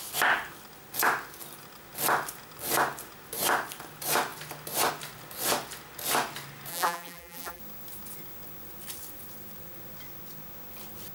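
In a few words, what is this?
knife chopping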